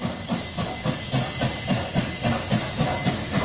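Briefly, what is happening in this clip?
NSWGR 36 class 4-6-0 steam locomotive working slowly past at close range: hissing steam over a steady rhythm of exhaust beats, with a faint thin steady tone above.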